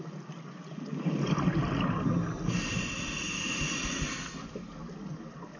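A scuba diver's breathing through a regulator, heard underwater: a rush of exhaled bubbles starting about a second in, then a steady hiss of inhaled air that stops just before the end.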